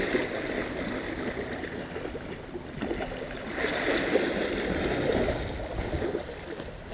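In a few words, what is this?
waves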